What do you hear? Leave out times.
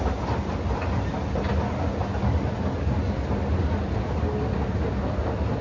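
Escalator running under a rider: a steady low rumble from its steps and drive.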